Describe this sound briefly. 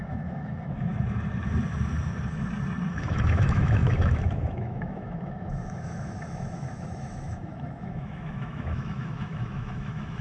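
Scuba diver breathing through a regulator underwater.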